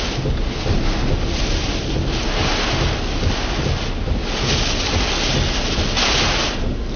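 Hurricane-force wind buffeting the microphone, rushing in gusts that rise and fall over a constant low rumble, the strongest gust about six seconds in.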